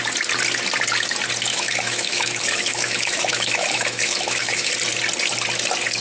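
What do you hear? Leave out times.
Water rushing down a vibrating sluice over hex-cell riffle mats.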